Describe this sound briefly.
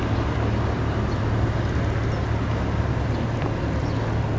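Steady low rumble of distant road traffic, unbroken, with a light hiss over it.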